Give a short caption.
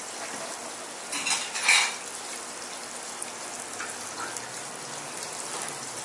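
Metal engine parts clicking and clinking by hand while a piston is fitted into a Mercury Verado outboard cylinder block, with scattered single clicks and two louder clattering spells, over a steady hiss.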